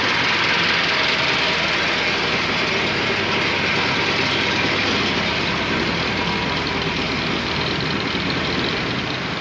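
Mitsubishi 4D30 four-cylinder diesel engine idling steadily.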